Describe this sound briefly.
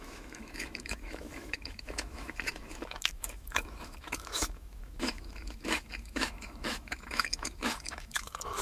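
Close-miked chewing of sauced Korean fried chicken: a steady run of crunches and wet mouth clicks.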